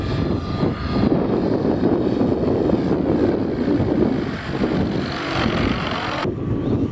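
Radio-controlled Hangar 9 P-51 Mustang model plane flying past, its engine and propeller strongest as it passes close overhead about five and a half seconds in. Heavy wind noise on the microphone runs underneath.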